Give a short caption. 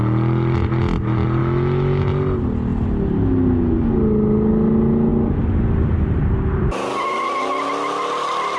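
A car engine revving up and down again and again, in sections that cut abruptly from one to the next.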